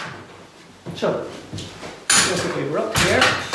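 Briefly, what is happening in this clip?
A few sharp knocks and clatters as decorating gear is handled.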